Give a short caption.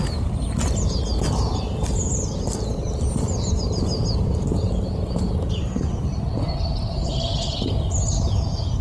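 Several small songbirds singing, with short repeated chirps and trills overlapping throughout, over a low steady outdoor rumble.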